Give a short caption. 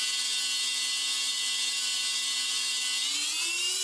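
A quadcopter's Lumenier 2206 brushless motor spinning under the Betaflight motor test, its whine stepping up in pitch in about five stages as the throttle is raised.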